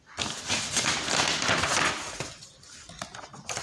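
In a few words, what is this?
paper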